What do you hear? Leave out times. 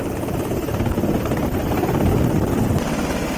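Helicopter running close by.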